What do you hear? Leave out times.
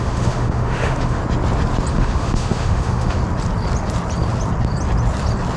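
Footsteps of a person walking on a paved path: light, irregular taps and scuffs over a low steady rumble of wind or handling on the microphone.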